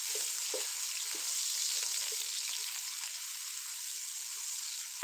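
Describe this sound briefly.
Sliced onions sizzling in hot ghee in a pan, stirred with a wooden spatula that scrapes through them and knocks lightly against the pan a few times.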